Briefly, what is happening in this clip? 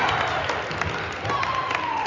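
Indoor basketball game: a ball bouncing and shoes squeaking on a hardwood court under the voices of players and spectators.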